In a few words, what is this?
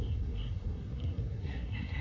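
rooster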